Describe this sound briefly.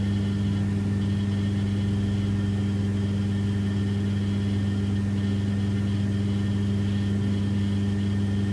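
Steady low electrical hum with faint hiss: the background noise of the recording between narrated headlines, unchanging throughout.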